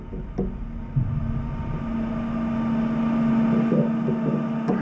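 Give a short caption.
A crow's bill pecking millet grains from a metal feeding dish.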